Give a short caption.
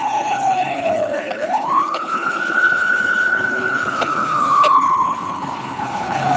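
Fire engine siren on a slow wail: each cycle climbs quickly.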